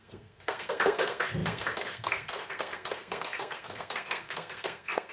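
Small audience applauding, starting suddenly about a second in and carrying on as quick, dense clapping.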